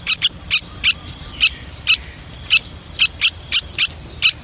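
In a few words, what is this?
bulbul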